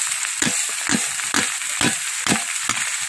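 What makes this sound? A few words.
spoon and strainer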